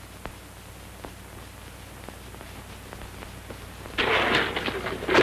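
Old film soundtrack hiss and low hum with a few faint clicks. About three and a half seconds in, a louder noisy sound comes in, and a woman's voice starts near the end.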